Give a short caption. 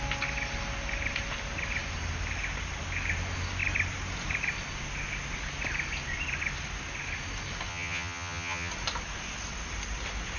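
Forest insects droning steadily at a high pitch.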